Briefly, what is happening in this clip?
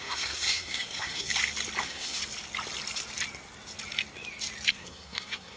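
Small irregular splashes and drips of shallow water as a sea trout is held and handled at the surface.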